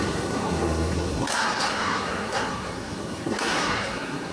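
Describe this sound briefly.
Light-gauge steel framing roll forming machine running.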